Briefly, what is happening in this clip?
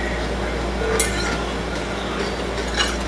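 Metal fork clinking against a ceramic dinner plate: several sharp, separate clinks over a steady low background hum.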